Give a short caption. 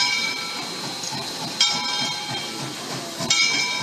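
A steam locomotive passing close at low speed.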